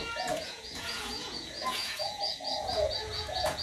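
Birds calling: a fast, even series of short high chirps, about five a second, starting about a second in, with a few lower falling calls among them.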